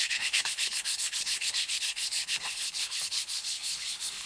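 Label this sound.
scraping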